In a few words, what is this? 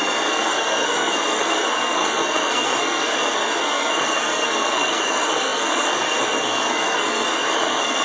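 air blower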